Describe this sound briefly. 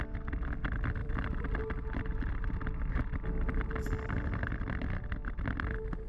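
Flight-deck noise of a Boeing 777-300 rolling on the ground: a steady low rumble with fine, dense rattling.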